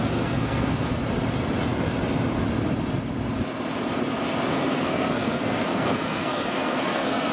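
John Deere combine harvester running close by as it cuts and threshes soybeans: a loud, steady drone with a faint steady whine over it. The deepest part of the rumble drops away partway through.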